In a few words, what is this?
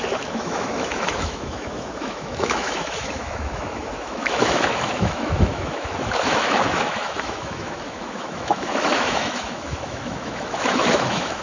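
waves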